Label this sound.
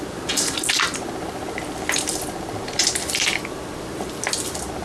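stress ball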